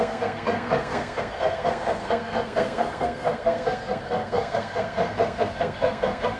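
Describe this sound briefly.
Narrow-gauge steam locomotive working a train.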